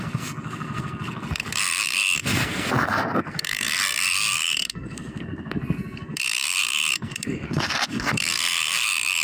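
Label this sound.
fishing reel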